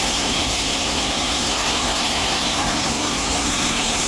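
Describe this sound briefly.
Water spraying from a garden hose's spray nozzle.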